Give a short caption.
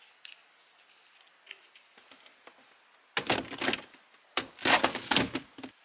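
Sticker labels peeled off their backing sheet with a light crackle and pressed onto plastic food-storage containers, with scattered small clicks.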